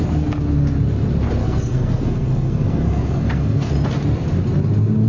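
Scania L94UB city bus heard from inside the cabin, its engine running steadily while under way. A whine rises in pitch twice, and there are a few sharp clicks and rattles from the body.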